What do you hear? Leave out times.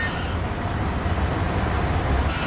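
Diesel railcar pulling into the platform.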